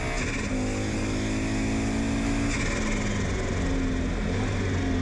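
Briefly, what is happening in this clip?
Audi Quattro rally car's turbocharged five-cylinder engine, heard from inside the cabin, running hard.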